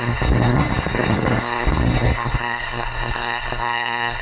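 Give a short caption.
A steady electrical hum made of many fixed high tones.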